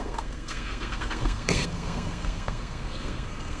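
A car running nearby: a steady low engine rumble, with a brief hiss a little under two seconds in.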